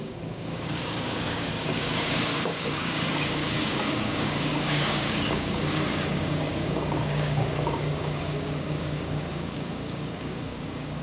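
Tomato-and-spice masala sizzling in hot oil in a steel kadai just after a splash of water, while it is stirred with a wooden spatula. The sizzle swells about half a second in and flares twice more, over a steady low hum.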